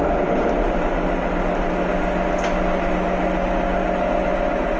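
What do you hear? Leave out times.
Heuliez GX327 city bus heard from inside the passenger cabin while riding: its engine and drivetrain give a steady drone with a whine that wavers in pitch, with scattered clicks and rattles from the interior.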